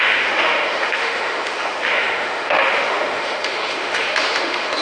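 Pool cue striking the cue ball with a sharp click, followed by lighter clicks of balls colliding. A louder knock comes a little past halfway.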